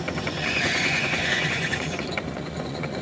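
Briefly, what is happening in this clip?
Myford ML7 lathe running steadily while a small brass nut is drilled and turned in its chuck.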